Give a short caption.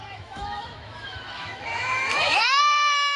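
Spectators in a gym cheering a gymnast.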